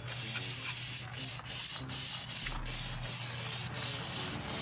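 Aerosol brake cleaner hissing out of the can's straw in a quick run of short bursts with brief breaks, as it is sprayed over a drum brake's backing plate to wash off grime.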